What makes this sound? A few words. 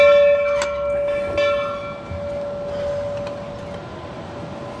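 bell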